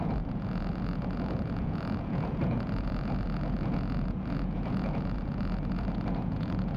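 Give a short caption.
Running noise heard inside a local train travelling at speed: a steady low rumble of the wheels on the rails, with a few faint clicks now and then.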